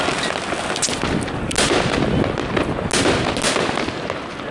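Many fireworks and firecrackers going off all around in a dense, irregular string of sharp bangs and cracks, some loud and close, others fainter.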